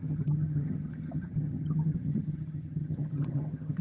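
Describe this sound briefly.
Muffled underwater sound from a submerged camera: a steady low rumble of moving water with scattered sharp clicks and pops as snorkelers swim and kick close by.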